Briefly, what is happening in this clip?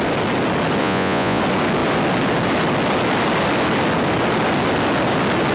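A steady rushing noise with no pitch or beat, like wind or a jet's roar.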